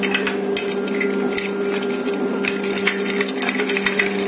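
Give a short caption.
Steady low hum with scattered small clicks and light metallic clinks from screws and sheet-steel brackets of a printer stand being handled and fitted.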